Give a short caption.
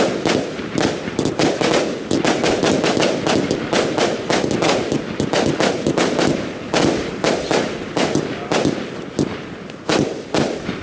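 Two Argento Azzurro firework cakes firing together.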